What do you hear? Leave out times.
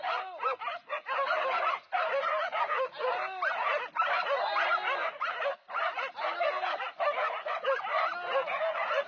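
A pack of hunting dogs barking and yelping over one another without a break as they bay and attack a wild boar. The sound is a dense run of rapid, overlapping yelps.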